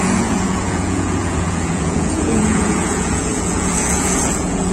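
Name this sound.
engine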